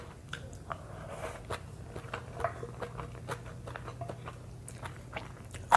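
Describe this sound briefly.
Close-miked chewing and crunching of a mouthful of papaya salad, fried fish and rice, with many irregular sharp wet mouth clicks.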